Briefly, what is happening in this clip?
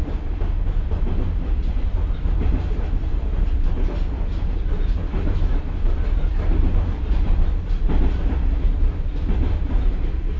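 Interior running sound of a JR West KiHa 47 diesel railcar with a Komatsu engine and KTF3335A transmission, at around 60 km/h. A steady engine drone and rolling rail noise fill the cabin, with a few wheel clacks over rail joints.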